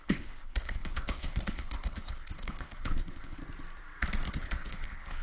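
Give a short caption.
Typing on a computer keyboard: quick runs of key clicks.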